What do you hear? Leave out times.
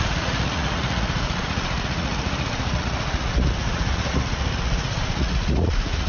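Street traffic: a steady low rumble of cars and double-decker buses.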